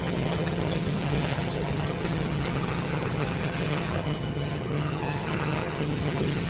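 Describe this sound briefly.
Freight train of autorack cars rolling past on steel rails.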